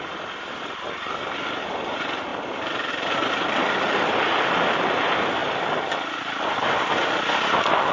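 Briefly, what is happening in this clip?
Sherco enduro motorcycle ridden over a rough dirt trail, the engine rising and falling with the throttle under a rush of wind on the microphone.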